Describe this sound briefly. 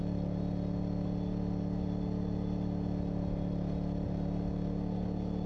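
John Deere walk-behind lawn mower's small engine running steadily.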